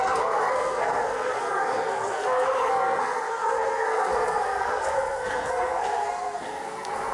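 A pack of foxhounds baying and howling together, many voices overlapping without a break: the pack giving tongue as it runs on the line of a coyote.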